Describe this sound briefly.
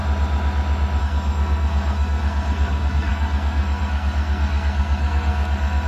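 Diesel-electric locomotive with a General Motors engine running with a steady low rumble as it approaches with its train.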